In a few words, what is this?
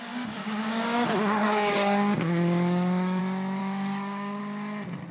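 rally car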